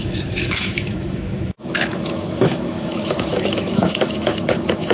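A spoon clicking and scraping against a plastic bowl while stirring slime ingredients, in scattered sharp clicks, with a brief dropout in the sound about two seconds in.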